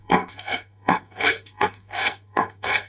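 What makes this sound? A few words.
carving gouge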